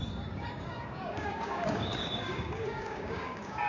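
A basketball bounces on a hardwood gym floor amid voices echoing in the gym, with brief sneaker squeaks. Just before the end the scoreboard horn starts, a loud steady buzz.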